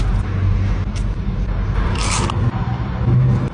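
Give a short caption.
Food packaging being handled: a paper cup and a styrofoam tray of fries scraping and crackling in short bursts.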